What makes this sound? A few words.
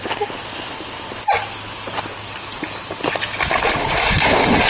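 dog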